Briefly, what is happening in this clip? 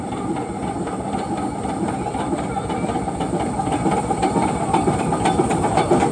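A train approaching and passing close by.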